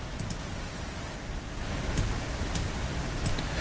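Several faint computer mouse clicks over quiet room tone.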